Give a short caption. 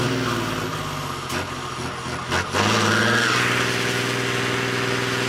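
Diesel engine of a 6x6 off-road trial truck running at steady revs as it crawls over rocks.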